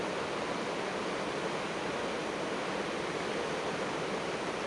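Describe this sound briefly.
Steady rushing of river water, an even hiss that neither rises nor falls.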